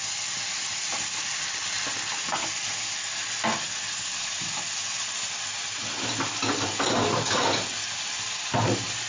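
Meat masala with fried potatoes sizzling steadily in oil in a pan, while a spoon stirs it, scraping and knocking against the pan now and then, most often in the second half.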